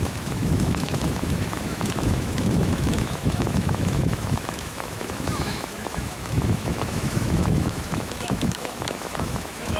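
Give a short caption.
Outdoor noise at a football pitch picked up by the camera microphone: a steady crackling hiss with scattered small clicks.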